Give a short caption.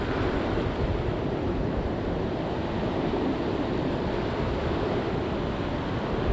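Rough sea: continuous waves surging and breaking, with wind buffeting the microphone.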